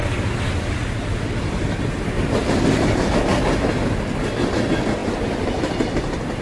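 A steady rumbling, rattling noise with faint clicks, like a train running on its track.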